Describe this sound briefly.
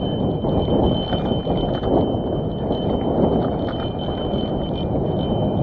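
Old hardtail cross-country mountain bike rolling fast down a rough dirt track: skinny tyres crunching over gravel and the bike clattering and rattling over bumps in a continuous rumble.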